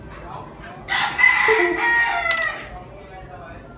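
A rooster-like crow: one long call lasting about a second and a half, held on a high note and then falling away, with a short sharp click near its end.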